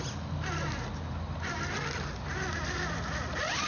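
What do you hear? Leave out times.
Electric motor and drivetrain of a Traxxas TRX-4 RC crawler humming at low speed, its pitch shifting as the throttle changes, while the tyres scrabble and crunch over rocks and dry leaves in short bursts.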